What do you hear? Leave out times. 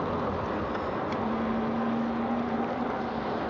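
Steady rush of wind and road noise on the microphone of a moving electric bike.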